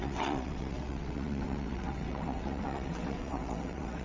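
Kobelco SK210 hydraulic excavator's diesel engine running steadily under working load, with a single sharp knock about half a second in.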